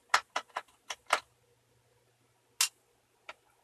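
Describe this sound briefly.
Sparse, irregular small clicks and taps as two screws are undone with a small screwdriver and fingers handle the plastic hard-disk cover of a Samsung R60 plus laptop, over a faint low hum.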